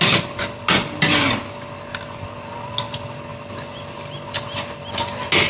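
Spoons tapping and scraping on plates while eating, heard as scattered light clicks and a few short noisy scrapes or sips, with a faint steady hum underneath.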